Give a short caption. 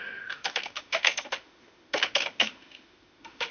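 Typing on a computer keyboard: quick bursts of keystrokes separated by short pauses.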